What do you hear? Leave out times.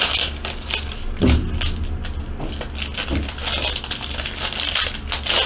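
Foil wrapper of a trading card pack crinkling and tearing as it is opened by hand, with irregular crackles throughout and a few soft knocks.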